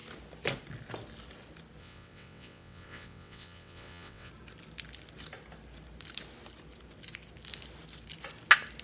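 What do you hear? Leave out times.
Fluffy white slime with broken lipstick pieces mixed in, being kneaded and stretched by hand: soft sticky crackling and squishing, with a few sharp pops scattered through.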